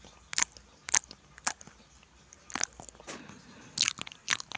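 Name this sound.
chewing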